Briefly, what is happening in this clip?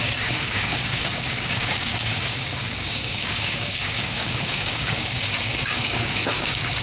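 Wooden spoon stirring and scraping mashed potatoes with milk in a pan over steady sizzling, with scattered small clicks of spoon on pan.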